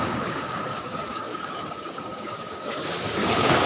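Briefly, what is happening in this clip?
Surf on a rough sea.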